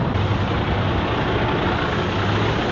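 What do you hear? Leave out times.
Heavy Tatra off-road trucks driving on dirt tracks. First comes a dense rush of tyre and road noise as a truck passes close.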